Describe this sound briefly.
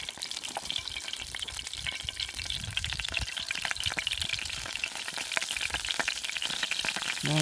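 Hot oil in a frying pan over campfire coals sizzling and crackling as floured pieces of flathead fish are dropped in. The sizzle grows steadily louder as more pieces go in.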